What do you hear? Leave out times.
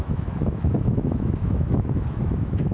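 Wind buffeting the microphone: a loud, low rumble that swells and dips in gusts.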